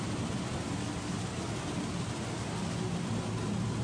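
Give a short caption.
Semi-automatic two-roll kitchen towel wrapping machine running: a steady, even mechanical din with a hiss to it, with no pauses or distinct strokes.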